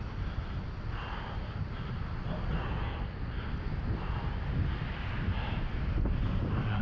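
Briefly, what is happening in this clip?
Wind rushing over the microphone of a bicycle-mounted camera during a ride on a paved trail.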